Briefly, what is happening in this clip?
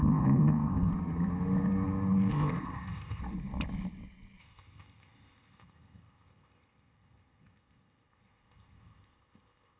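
Jet ski engine running under throttle, its pitch rising and falling as it speeds over waves, with water splashing against the hull.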